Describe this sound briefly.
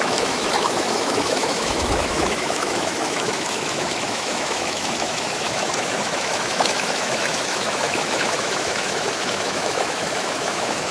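Small mountain stream of snowmelt water running steadily over stones and through grassy channels, a continuous trickling rush.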